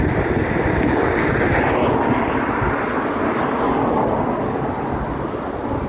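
Wind gusting across the microphone, with an uneven low rumble, swelling a little about a half to one and a half seconds in.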